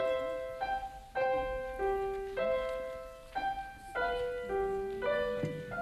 refrath, waldorfschule, aula, vorspiel - refrath, waldorfschule, aula, vorspiel 02
alljährliches klavier vorspiel der Klavierschüler in der schulaula.hier: die weihnachtslieder auswahl
soundmap nrw - weihnachts special - der ganz normale wahnsinn
social ambiences/ listen to the people - in & outdoor nearfield recordings